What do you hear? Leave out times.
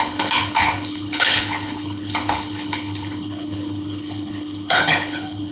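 A wooden spoon stirring pieces of goat meat in a stainless steel pot, knocking and scraping against the pot's side in a run of clatters.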